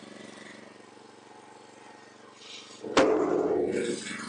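Petrol hydraulic log splitter's engine running steadily. About two and a half seconds in there is a sharp crack, and for about a second afterwards the engine runs louder and rougher.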